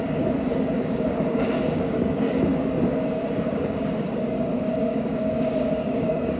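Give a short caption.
Tokyo Metro 17000 series subway train running at speed through a tunnel, heard from inside the car: a steady rumble of wheels on rail with a constant hum from the drive, echoing off the tunnel walls.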